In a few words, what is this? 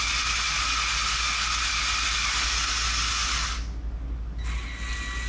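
toy electric motor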